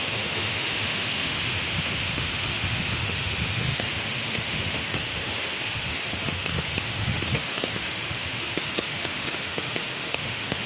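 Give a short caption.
Heavy rain of a rainstorm falling steadily on hard surfaces: a dense, even hiss of drops.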